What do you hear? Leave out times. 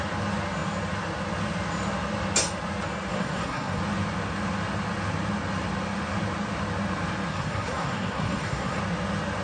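Kitchen range-hood extractor fan running with a steady low hum.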